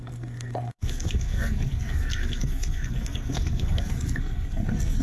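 Tuxedo kitten's close-up sounds: a low steady rumble dotted with many small clicks, starting suddenly about half a second in.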